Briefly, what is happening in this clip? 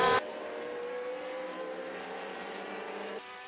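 Engines of former Formula 1 racing cars running at high revs, several cars passing with the pitch rising and falling.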